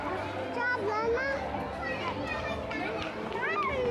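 A group of children chattering and calling out over one another, their high voices overlapping, with a rising call near the end.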